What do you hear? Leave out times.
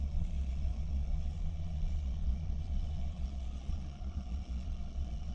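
Distant diesel freight locomotive idling while the train is stopped, a steady low rumble.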